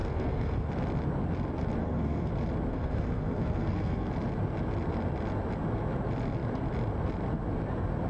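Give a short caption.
Steady running noise of a car heard from inside the cabin, its tyres rolling on a snow-covered road.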